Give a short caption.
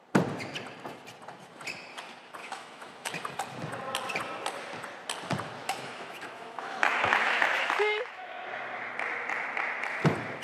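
Table tennis rally.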